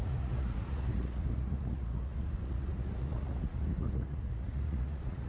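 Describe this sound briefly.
Wind buffeting the microphone of a camera moving at riding speed along a city street.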